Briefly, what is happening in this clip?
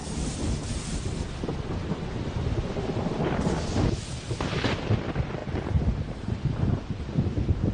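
Thunderstorm: steady rain with low rolling thunder.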